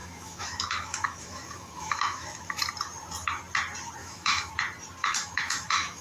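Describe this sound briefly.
Wooden craft stick scraping thick white PVA glue out of a plastic measuring beaker.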